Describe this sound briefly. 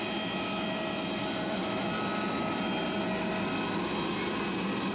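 Parked jet airliner's turbine running steadily: a constant rush with several high whining tones held level.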